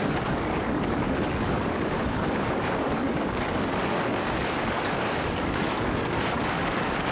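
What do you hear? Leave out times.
Steady wind noise buffeting the microphone, a dense rushing with no engine tone in it, from the air stream of a fast downhill descent on a mountain road.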